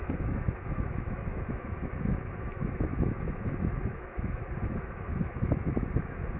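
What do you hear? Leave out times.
Gusty low rumbling of air buffeting the microphone.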